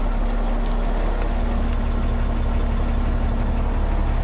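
Cat C15 six-cylinder turbo diesel in a Cat 651B scraper idling steadily and really loud from its exhaust leaks, the likely cause of its low turbo boost and low power.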